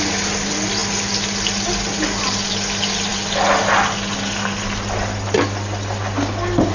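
Blended chili and garlic paste poured into hot oil in a wok, sizzling and spattering; the sizzle starts suddenly and slowly eases off. A few sharp knocks near the end, over a steady low hum.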